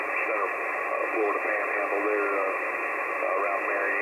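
A man's voice received over a 2-meter single-sideband radio, thin and narrow-sounding, with steady band hiss behind it.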